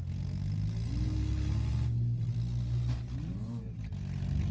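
Demolition derby cars' engines running loudly and revving, the pitch rising and falling as the drivers push against each other, with a swell of revs near the end.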